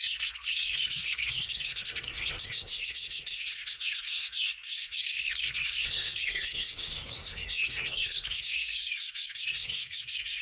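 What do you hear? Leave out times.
A flock of budgerigars chattering and chirping continuously: a dense, high-pitched warble of many birds at once, with a few brief lulls.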